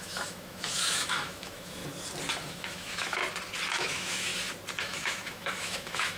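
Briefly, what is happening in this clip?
A sheet of paper being folded by hand: irregular rustling and crinkling with short sharp crackles as the creases are pressed and the paper is bent and turned over on a wooden tabletop.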